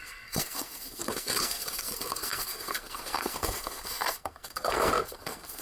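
Cardboard boxes being handled: scattered light knocks and taps as boxed Funko Pop figures are lifted out of a cardboard shipping box, with a louder scraping rustle of cardboard sliding on cardboard about four and a half seconds in.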